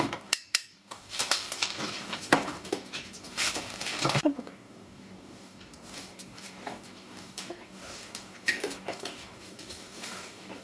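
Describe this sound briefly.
Intermittent clattering and knocking of hard junk items being picked up and dropped into a plastic bin lined with a bin bag, in bursts of several sharp knocks with quieter gaps between.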